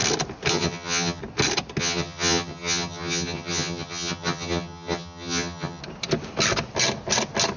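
Hand socket ratchet on a long extension, clicking in a steady run of strokes as it backs out 8 mm bolts; the clicks come faster near the end.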